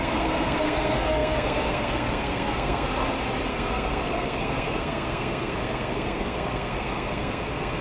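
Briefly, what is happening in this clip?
Washington Metro 7000-series subway car heard from inside, running through a tunnel with a steady rumble. Its motor whine falls slowly in pitch and the whole sound gets gradually quieter as the train slows into a station.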